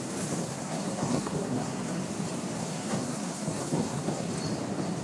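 Oigawa Railway Ikawa Line train running steadily across a bridge, heard from aboard a carriage: a continuous low noise from the wheels on the rails.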